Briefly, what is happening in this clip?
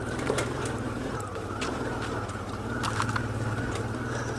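Honda Transalp 650 V-twin motorcycle engine running steadily at low speed on a rough trail, with scattered sharp clicks and knocks from loose stones under the tyres.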